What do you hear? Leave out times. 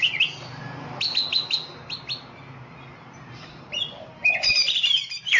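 Caged songbird singing: repeated bursts of rapid, high chirping notes with short pauses between phrases, mixed with sharp clicks.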